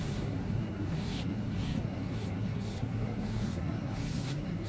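Pastry brush swishing back and forth over oiled, thinly rolled dough on a wooden board: soft, faint strokes about twice a second, over a low steady hum.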